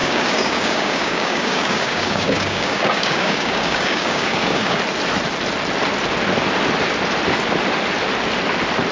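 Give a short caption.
Steady rain falling, with a few sharper drop strikes now and then.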